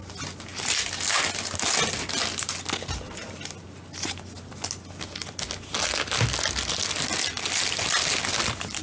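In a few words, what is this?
card pack wrapper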